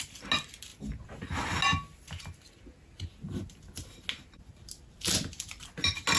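A kitchen knife cutting through a chocolate-coated peanut cookie on a porcelain plate: a few short scrapes and clicks as the blade goes through the hardened chocolate and strikes the plate, the loudest near two seconds in and a cluster near the end.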